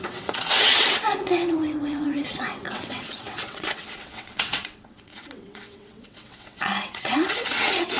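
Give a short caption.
Sheets of paper torn by hand.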